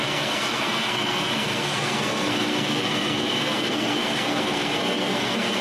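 Steady machine hum and hiss with a faint high whine, heard from inside an enclosed Ferris wheel gondola.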